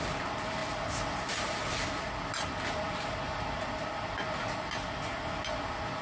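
Kitchen knife clicking against a plate while cutting watermelon chunks: about seven sharp, irregular clicks over a steady faint hum.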